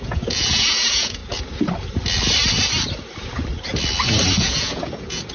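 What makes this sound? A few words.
water lapping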